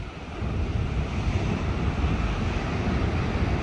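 Ocean surf breaking and washing up a sandy beach, a steady rushing that swells a little about half a second in, with wind buffeting the microphone.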